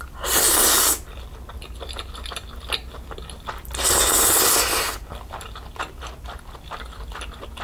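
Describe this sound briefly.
Close-miked mouth sounds of eating budae jjigae: soft chewing of ham and ramen noodles with many small wet clicks.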